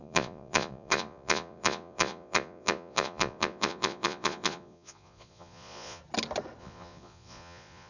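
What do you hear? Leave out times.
Work on an excavator's spin-on fuel filter and water separator.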